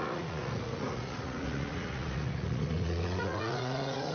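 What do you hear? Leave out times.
Lowered older sedans with straight-piped exhausts revving as they pull away one after another. The engine pitch climbs and falls over and over.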